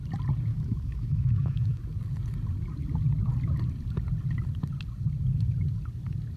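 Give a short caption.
Muffled underwater sound from a camera in a waterproof housing: a steady low rumble of moving water, with faint scattered clicks.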